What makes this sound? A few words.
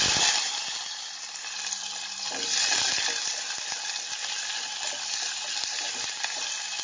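frying oil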